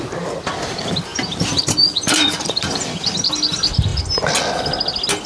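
Birds chirping and singing, with a few light knocks and clunks from a metal tripod ladder as a man climbs it; the loudest knock comes about two seconds in.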